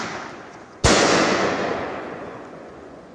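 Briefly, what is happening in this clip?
A 16-shot 500-gram consumer fireworks cake firing.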